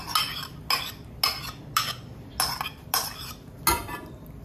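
Metal spoon clinking and scraping against a ceramic bowl as diced carrot is knocked out of it: about eight sharp clinks, roughly two a second.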